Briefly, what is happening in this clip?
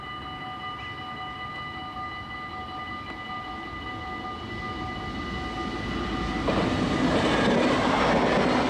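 Level-crossing warning bells ringing steadily while a yellow-and-blue NS double-deck electric train passes.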